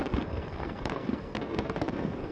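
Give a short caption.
Fireworks display: aerial shells bursting one after another, dozens of sharp bangs over a continuous low rumble of booms.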